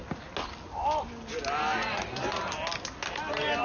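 One sharp smack of the baseball at home plate about half a second in. After it, several voices call out and shout over one another from the players and spectators.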